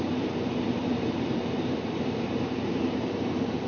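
Steady low background hum of room noise, with no distinct events; the clay being pressed by hand makes no sound that stands out.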